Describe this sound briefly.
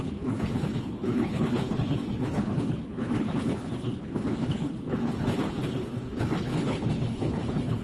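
Container freight train hauled by a Captrain E494 electric locomotive passing through the station.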